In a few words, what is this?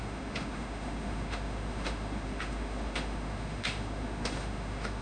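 chopsticks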